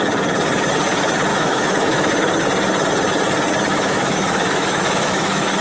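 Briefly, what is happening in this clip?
Helicopter hovering low overhead, its rotor and engine running with a steady, unbroken noise, mixed with wind and rain rushing over the microphone.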